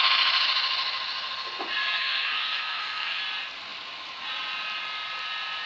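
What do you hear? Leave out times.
HO scale model freight train rolling past on its track.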